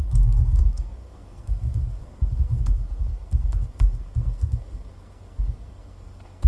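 Typing on a computer keyboard: quick runs of keystrokes, each click carrying a dull low thud, thinning out about halfway through, then one sharp keystroke near the end.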